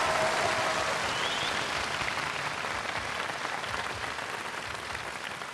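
Large audience applauding steadily, the clapping loudest at first and slowly dying down.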